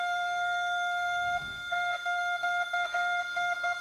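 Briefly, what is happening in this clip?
Steady test tone from a signal tracer's speaker as the probe is held on a vacuum-tube amplifier stage that is not amplifying.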